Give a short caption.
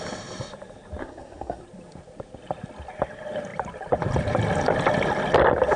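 A scuba diver breathing through a regulator underwater.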